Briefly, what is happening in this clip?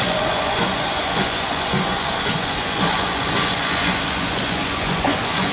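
GWR 28xx 2-8-0 steam locomotive pulling away with its train, steam hissing throughout.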